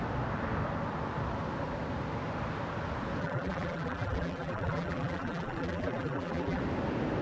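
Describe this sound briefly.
Steady city traffic and road noise heard from a moving bicycle, an even rushing sound with no single event standing out.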